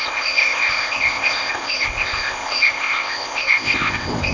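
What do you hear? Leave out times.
Outdoor nature ambience fading in.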